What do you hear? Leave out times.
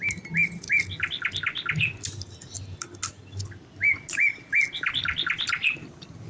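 A bird singing nearby.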